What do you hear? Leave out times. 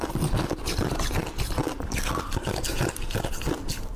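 Freezer frost crunched and chewed close to a clip-on microphone, a dense, continuous crackling crunch, with a metal spoon scraping frost up from the bowl.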